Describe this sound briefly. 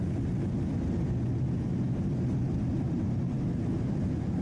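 Boeing 767 landing rollout heard from inside the cabin over the wing: a loud, steady rumble of engines and rushing air.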